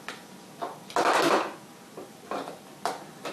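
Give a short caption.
Plastic bowls and toys knocking and clattering on a high-chair tray as a baby handles and bangs them: a string of irregular knocks.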